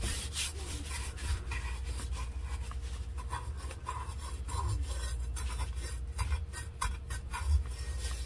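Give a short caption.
Gloved fingertips rubbing glitter down onto a tumbler, pressed hard into the tacky coat.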